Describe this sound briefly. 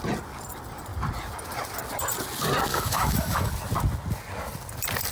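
Great Danes and a German shorthaired pointer playing rough on grass: paws thudding and scuffling.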